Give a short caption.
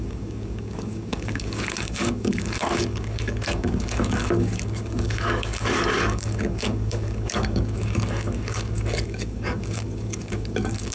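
Hands mixing and kneading white glossy slime packed with plastic beads, foam balls, sprinkles and glitter: irregular crackles, clicks and soft squelches, with occasional sharper clicks.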